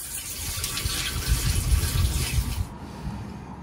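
Water poured from a jug into a tractor radiator's filler neck, a steady splashing fill that stops about three seconds in. The radiator is being filled to test a repaired leak.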